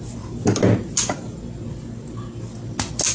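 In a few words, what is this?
electrical components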